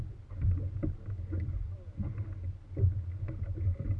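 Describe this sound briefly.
Small inflatable boat on open sea: a low, steady motor rumble, with irregular knocks and slaps of waves against the hull.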